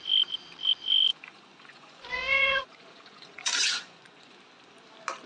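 A cat meows once, a short call rising slightly in pitch about two seconds in. Before it a high tone beeps four times, and after it comes a brief scrape like a metal spatula against the kadai.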